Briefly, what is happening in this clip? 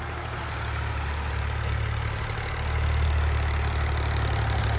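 Fiat farm tractor's diesel engine running steadily under load while driving a rear-mounted rotary tiller through the soil.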